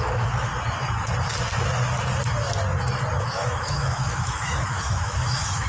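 Steady low outdoor rumble with faint insect chirring, and a few light clicks about one to two seconds in.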